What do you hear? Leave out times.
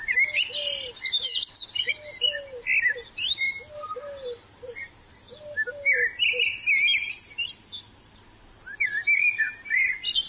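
Birds chirping, several high calls overlapping.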